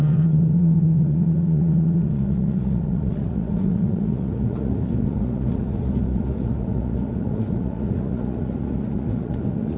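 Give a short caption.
Cabin noise of an Airbus A330-200 taxiing, heard from a window seat over the wing: a steady low rumble of engines and airframe.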